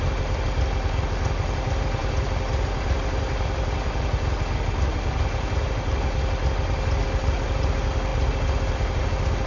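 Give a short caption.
Tractor engine idling steadily and evenly, with a constant low rumble and a steady hum over it.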